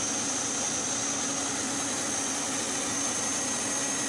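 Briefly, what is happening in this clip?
4YL-5 combine harvester's 160-horsepower Yuchai diesel engine and threshing and unloading gear running steadily at working speed while it unloads sorghum grain. The result is a loud, unbroken mechanical drone with a steady high whine over it.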